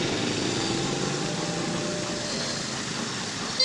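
Steady motorcycle engine and traffic noise from vehicles driving through floodwater, then a vehicle horn honks once, loudly, near the end.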